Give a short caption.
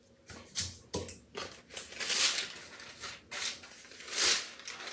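Parchment paper rustling and crinkling as it is pulled from its box and pressed into metal cake pans.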